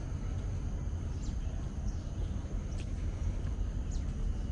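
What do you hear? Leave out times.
Outdoor hilltop ambience: a steady low rumble, with a dozen or so brief high bird chirps that slide down in pitch, scattered through it, and a steady thin high whine.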